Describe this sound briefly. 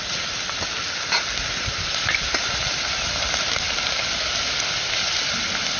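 Thin potato slices deep-frying in hot oil in a clay pot, a steady sizzle that grows louder as more slices go in, with scattered crackles and pops.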